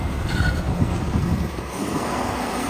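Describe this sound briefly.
Heavy diesel engines of a Komatsu PC450LC excavator and a mining dump truck running steadily.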